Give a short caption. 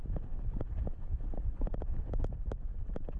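Wind buffeting an action camera's microphone on a moving mountain bike, with the tyres running on a dirt road and frequent short knocks and rattles from the bike over the bumps.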